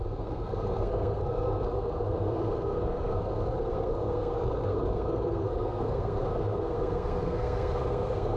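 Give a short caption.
Steady wind and road noise on a handlebar-mounted camera on a moving bicycle.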